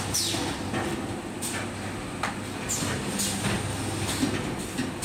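Automatic paint roller finishing machine running. A steady mechanical hum and clatter is broken by sharp swishes that fall in pitch, recurring every second or two.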